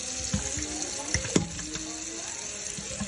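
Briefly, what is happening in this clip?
Kitchen tap water running into a stainless steel sink full of fish, with several sharp knocks as the fish are shifted by hand.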